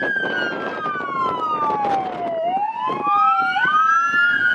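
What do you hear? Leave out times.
Emergency sirens on responding fire apparatus wailing, several at once, their pitches rising and falling and overlapping, over passing traffic.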